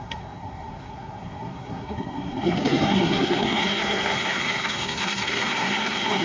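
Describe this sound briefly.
Wood lathe motor starting and running up to speed.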